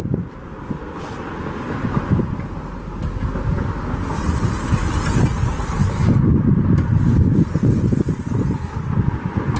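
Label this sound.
whetstone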